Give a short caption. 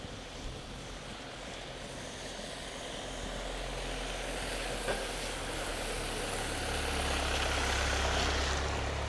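A van driving past on a wet road.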